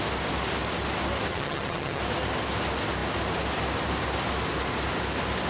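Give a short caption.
A river taxi boat under way.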